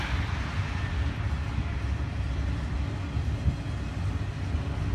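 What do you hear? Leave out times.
Double-stack container train's well cars rolling past, a steady low rumble of wheels on rail.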